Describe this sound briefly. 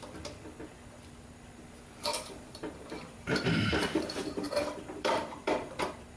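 Hand work on a sheet-metal electrical box with a screwdriver.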